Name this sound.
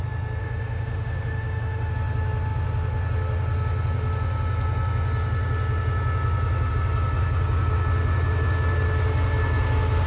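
diesel locomotive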